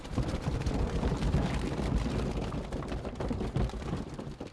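Live Florida spiny lobsters being shaken out of a wet mesh bag into a boat's fish box: a dense crackling patter of dripping water and shells and legs rattling against the plastic, over wind rumbling on the microphone.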